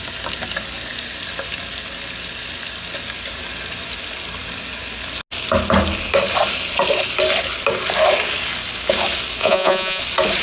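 Beef tendon and shank pieces sizzling steadily in hot oil in a frying pan. About halfway through, a wooden spatula starts scraping and knocking against the pan as the meat is stir-fried, with the sizzle continuing underneath.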